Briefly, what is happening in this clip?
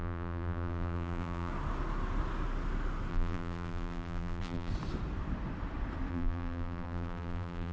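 Road traffic going by.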